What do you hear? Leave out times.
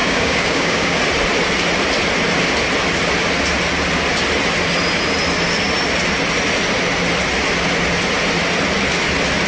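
Heavy downpour falling on a fabric canopy tent overhead and splashing on wet pavement: a loud, steady hiss with scattered sharp taps of individual drops.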